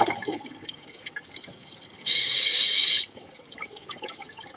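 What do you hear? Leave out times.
Scuba diver breathing underwater through a regulator: a short hiss of air on each inhale.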